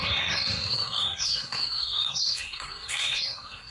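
Birds calling over and over, each a short high note sliding downward, about twice a second, with scattered light crunches of footsteps on a path of dry leaves.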